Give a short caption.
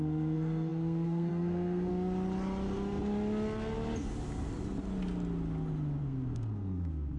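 A 1995 Toyota Soarer's single-turbo 2JZ straight-six, heard from inside the cabin while driving.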